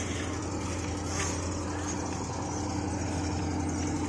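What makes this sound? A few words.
duck, boat engine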